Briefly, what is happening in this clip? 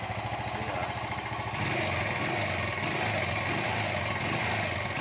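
Bored-up Honda Grand single-cylinder four-stroke engine, fitted with a 52 mm piston and a performance camshaft, idling steadily.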